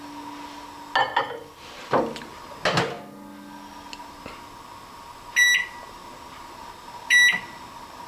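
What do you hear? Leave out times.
Microwave oven being loaded and set: several clunks and knocks from the door and the bowl going in.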